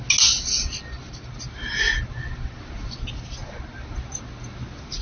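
Handling noise from a closed Spyderco Military 2 folding knife and its paper box insert. There is a sharp click with a short rustle about a third of a second in, a softer rustle around two seconds, and another near the end.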